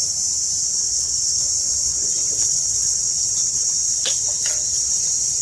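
Steady high-pitched chorus of insects shrilling in the vegetation. About four seconds in, a metal spoon clicks sharply against the bowl, with a fainter tap just after.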